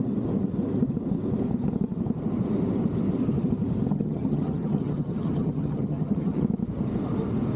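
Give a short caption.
Steady wind rumble on an action camera's microphone while cycling on a city road, mixed with road noise.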